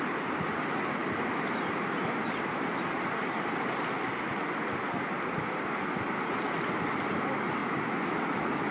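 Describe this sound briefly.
Shallow water washing over a sandy shore, a steady rushing noise with no distinct waves breaking.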